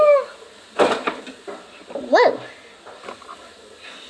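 A child's high voice calling a short held "woo" that falls at its end, then a single knock about a second in, then a short "whoa" rising and falling in pitch.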